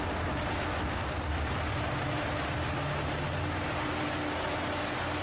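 A train running close by: a steady low engine drone under a constant rushing noise, brightening in the upper range from about four and a half seconds in.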